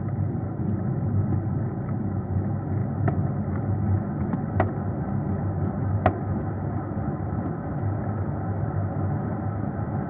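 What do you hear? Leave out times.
Steady rumble of riding along an asphalt road, picked up by a camera mounted on the moving vehicle.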